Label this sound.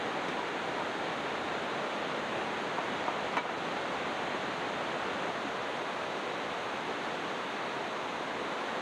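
river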